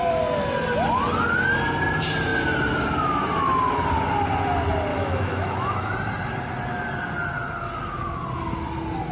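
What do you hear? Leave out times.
Fire ladder truck's diesel engine running loudly as the truck pulls out.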